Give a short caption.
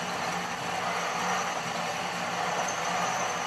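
Homemade lathe running under power while a drill bit in its improvised tailstock bores into a rod turning in the chuck.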